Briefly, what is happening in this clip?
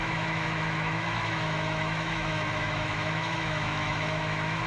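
Mini jet boat's engine running steadily under way on the river, its pitch shifting slightly up and down a few times.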